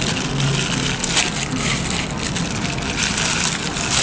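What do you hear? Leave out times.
Plastic food-prep glove rustling and crinkling as a hand sets strawberries into a glass bowl.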